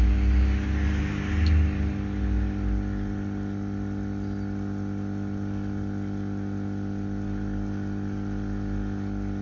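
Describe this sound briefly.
Hot-air rework station blowing steadily on a surface-mount EEPROM to melt its solder for removal: a steady hum and hiss of air.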